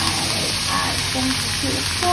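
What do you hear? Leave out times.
Shredded cabbage, capsicum and onion sizzling in hot oil in a kadai, a steady frying hiss.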